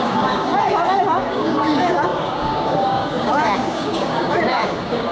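Indistinct chatter of several people talking, with a few louder snatches of a voice standing out.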